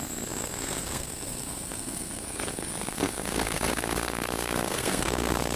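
Race car running, with a thin high whine that climbs slowly in pitch and drops suddenly about five seconds in, after which a low rumble grows louder.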